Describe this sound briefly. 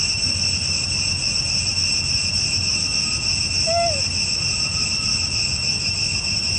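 Steady, high-pitched insect chorus ringing without a break.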